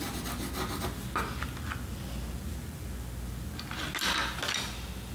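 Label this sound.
colored pencil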